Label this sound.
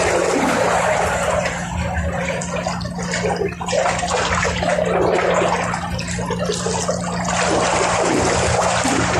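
sea waves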